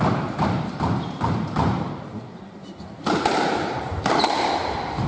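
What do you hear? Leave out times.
Squash rally: the ball struck by rackets and smacking off the court walls and floor, a quick series of sharp knocks.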